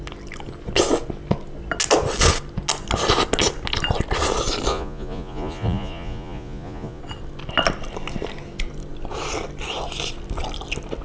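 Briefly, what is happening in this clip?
Close-miked chewing and biting of slow-stewed lamb eaten by hand, with many sharp mouth clicks and smacks of uneven loudness.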